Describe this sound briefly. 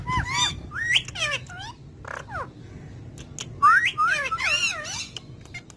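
Indian ringneck parakeets squawking and chattering in several short bouts of sliding, high-pitched calls.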